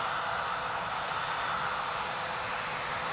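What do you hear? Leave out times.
Airbus A320-214's twin CFM56-5B turbofans on final approach at landing power with gear down: steady jet engine noise growing gradually louder as the airliner comes closer.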